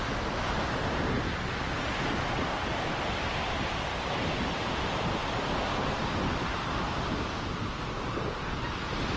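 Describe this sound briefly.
Atlantic Ocean surf.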